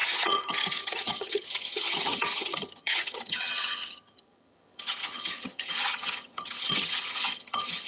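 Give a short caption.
A wooden spatula scrapes and clinks in a glass bowl as fried black beans and small dried fish are tossed with sugar and soy sauce, a busy patter of small knocks and rattles.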